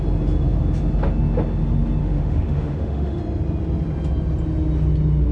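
Inside a LiAZ-5292.65 city bus under way: the engine and drivetrain drone steadily, with a faint high whine over it and a few light rattles about a half to one and a half seconds in.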